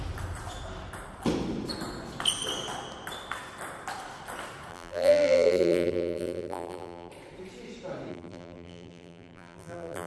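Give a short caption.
Table tennis ball clicking off the rackets and the Donic table in quick rallies, with short ringing pings, in an echoing hall.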